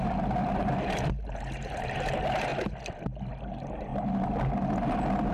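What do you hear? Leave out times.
Boat engine and propeller noise heard underwater: a loud, steady drone with a hum held at a few fixed pitches, dipping briefly a few times.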